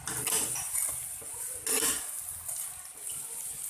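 Metal spatula knocking and scraping against a small nonstick frying pan as it works under a frying egg-and-sausage pancake: two short clatters about a second and a half apart.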